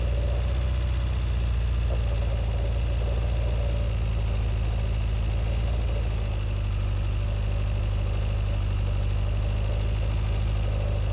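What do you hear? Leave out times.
Swamp buggy engine running steadily as the vehicle drives across soft muskeg, a loud low drone.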